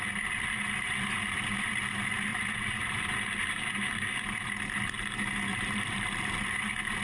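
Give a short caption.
Engine of a winged dirt-track racing car running hard at racing speed, heard from onboard the car as a loud, steady drone.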